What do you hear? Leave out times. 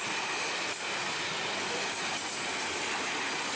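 Container freight train approaching and passing close by.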